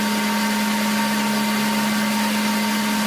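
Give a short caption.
Milling machine cutting a helical gear, running with a steady electric hum.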